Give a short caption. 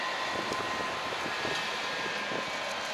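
Jet airliner's turbofan engines, a loud rushing roar with high whines that fall slowly in pitch as the sound gradually fades.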